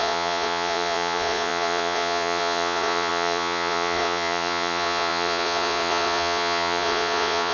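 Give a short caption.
Home Hero robot vacuum cleaner running as it moves over carpet.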